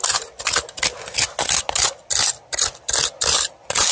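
A small hand tool scraping and picking packed dirt and gravel out of a bedrock crevice in short, quick strokes, about three or four a second, while crevicing for gold.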